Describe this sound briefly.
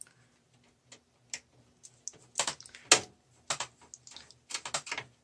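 Scattered clicks and knocks of hands handling cables against a steel PC case.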